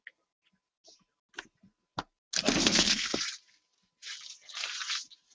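A few light knocks, then crackling and crinkling of cellophane shrink-wrap as sealed trading-card hobby boxes are picked up and handled, loudest about two and a half seconds in.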